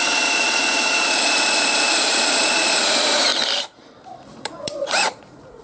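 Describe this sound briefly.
DEKO 20 V cordless drill running steadily with a 5 mm metal drill bit cutting into 2 mm-thick iron tube, a whine whose pitch sags slightly under load.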